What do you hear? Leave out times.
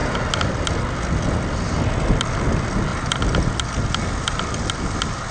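Road bike ridden along a paved road, heard from a handlebar-mounted camera: steady wind rush on the microphone and tyre rumble, with rapid light ticks.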